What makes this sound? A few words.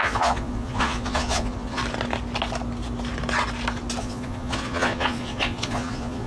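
book pages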